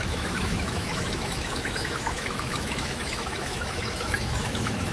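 Soft, steady trickle of running water, like a small babbling stream, with a fine, even splashing texture.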